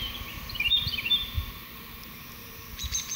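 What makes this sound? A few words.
bird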